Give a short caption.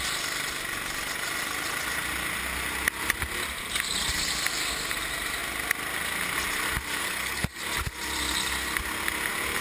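Go-kart engine running hard on a lap, its pitch climbing on the straights and falling away into the corners, again and again. A few short sharp knocks come through now and then.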